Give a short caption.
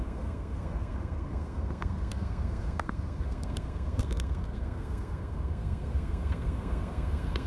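GE ES44AC-H diesel locomotive running with a steady low rumble, with a few short clicks and squeaks.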